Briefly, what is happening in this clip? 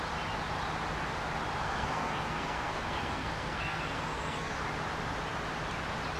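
St. Croix River water flowing: a steady rushing hiss, with a steady low hum underneath and faint high chirps here and there.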